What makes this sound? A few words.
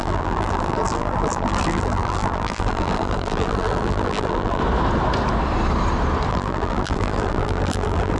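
traffic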